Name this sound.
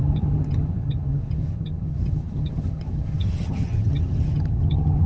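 car engine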